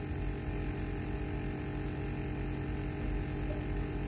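Steady electrical hum and buzz, with a low drone and a constant mid-pitched tone.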